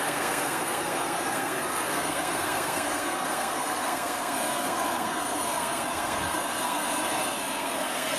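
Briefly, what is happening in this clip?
Large radio-controlled scale Kamov Ka-32 helicopter flying, its coaxial contra-rotating rotors and drive giving a steady, even rotor noise with a thin high whine over it.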